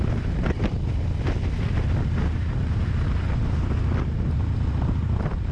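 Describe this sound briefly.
Motorcycle engine running steadily at cruising speed, a low drone, under heavy wind noise on the microphone.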